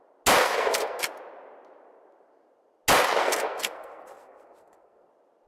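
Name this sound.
shotgun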